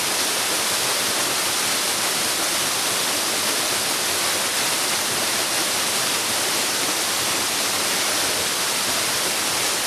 Pekelský potok, Ústí nad Labem, Česko - Pekelský waterfall
Sound of falling water in the winter.
Severozápad, Česko